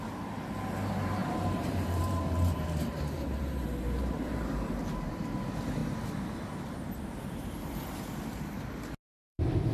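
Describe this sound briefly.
City road traffic: cars passing.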